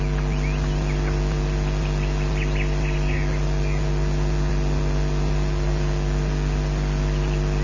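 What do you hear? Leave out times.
Steady electrical mains hum from the nest-camera audio, with faint, short, high chirps coming in small clusters several times: the 'egg noise' from under an incubating osprey, the sound of a chick calling from inside its egg before hatching.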